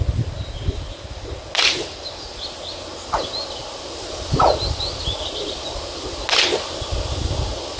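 Two sharp cracks of a 9-foot leather bullwhip, almost five seconds apart, from light, low-effort throws that test how easily the newly finished whip cracks. Birds chirp faintly between the cracks.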